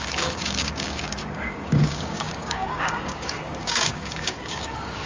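Aluminium foil packets crinkling and rustling as they are set on a metal drum grill's grate, with scattered light clicks. There is a dull knock about one and a half seconds in and a sharp click about three and a half seconds in.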